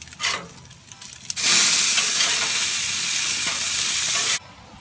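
Hamburger patties sizzling on a gas grill. A loud, even sizzle starts suddenly about one and a half seconds in and cuts off sharply near the end.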